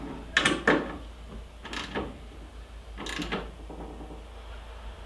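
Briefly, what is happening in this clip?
Ratchet wrench hand-tightening the screws of a metal mounting bracket.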